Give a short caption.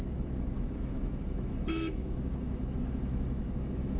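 Car engine and road noise heard inside a moving car.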